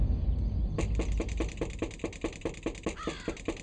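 A deep boom dies away in the first second, then crows caw in a quick run of short harsh calls, about four a second.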